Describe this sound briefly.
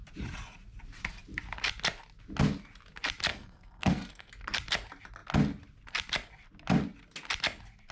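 Hard plastic toy guns knocking and clacking against each other as they are handled in a cardboard box.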